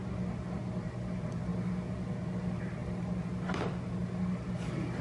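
A steady low mechanical hum, with one sharp click a little past halfway through.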